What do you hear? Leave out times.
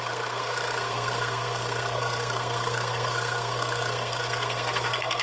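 Milling machine spindle running with an end mill in it as the cutter is brought down to touch off on the top of the work: a steady motor hum under a dense whirring machine noise.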